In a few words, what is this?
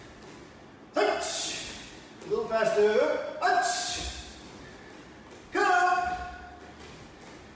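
man's voice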